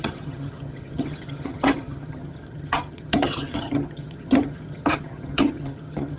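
A spoon stirring yogurt into a thick chicken and kachnar curry in a metal pan, with about ten irregular knocks and scrapes against the pan, every half second or so.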